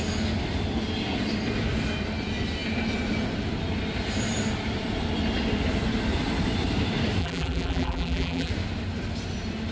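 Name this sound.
freight train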